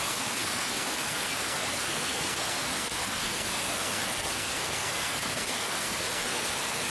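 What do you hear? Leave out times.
Steady hiss of water falling and spraying down a cave shaft.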